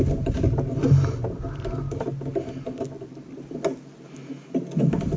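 Light clicks and rattles of SAS data cables and their connectors being handled and pushed into a RAID controller inside an open server chassis, with one sharper click about three seconds in, over a steady low hum.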